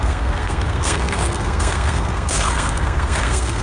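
Footsteps on gravel as someone walks along, a step roughly every three-quarters of a second, over a steady low rumble.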